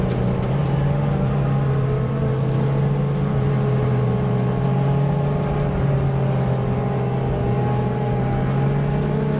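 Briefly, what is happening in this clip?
Mod Lite dirt-track modified race car's engine heard from inside the cockpit at racing speed.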